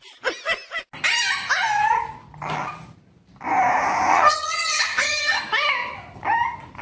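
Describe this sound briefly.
Puppy yapping and whining in a string of short, high calls, a few of them wavering in pitch.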